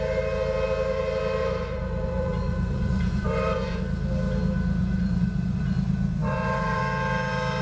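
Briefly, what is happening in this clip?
Grade-crossing bell ringing while the approaching KCS GE ES44AC diesel locomotive sounds its kazoo-sounding horn in the grade-crossing pattern: long, long, short, long. The last blast is still sounding as the locomotive reaches the crossing. The rumble of the train grows steadily louder throughout.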